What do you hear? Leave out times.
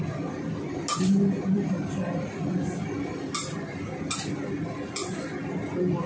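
Metal ladle and spatula clanking and scraping against a stainless-steel wok while noodles are stir-fried.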